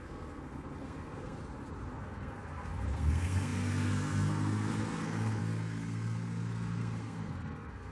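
A car passing by: its engine and tyre noise swell up, are loudest in the middle, and fade away near the end.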